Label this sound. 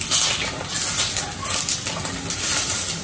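frying egg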